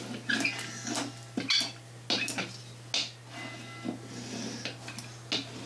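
A brayer (hand roller) rolled back and forth over a sheet of holographic iron-on vinyl on a cutting mat, pressing it down: a series of short, irregular strokes.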